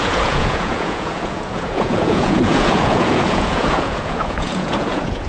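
Sea surf washing against the shore rocks, with wind buffeting the microphone; the rush swells about one and a half seconds in and eases off again.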